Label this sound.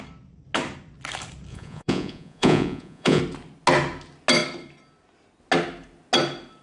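axe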